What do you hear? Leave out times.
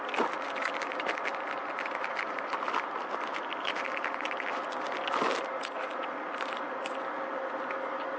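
Gray squirrel eating seeds in a feeder, close up: irregular crackling clicks and scrapes as it cracks seed shells and rummages through the seed, with a few louder sharp cracks.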